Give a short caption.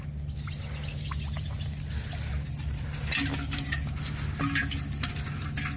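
A bamboo fish trap is emptied into a metal pot.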